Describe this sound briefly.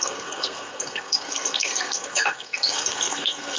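Rice-flour-coated chicken pieces deep-frying in hot oil in a steel kadai.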